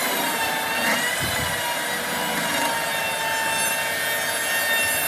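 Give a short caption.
A turned wooden piece spinning on a lathe with a tool or cloth held against it: a steady rubbing hiss with a high squeal that wavers up and down in pitch, and a few light knocks.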